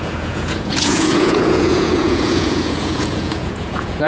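Small Tim Tim brand chatar firework burning in a cement hole. It flares about a second in with a loud fizzing rush that dies away over the next two seconds.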